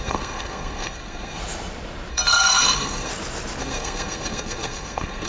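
A glass jar of Arborio rice clinking against a metal measuring cup as rice is poured: one brief ringing clink about two and a half seconds in, over a faint steady hiss.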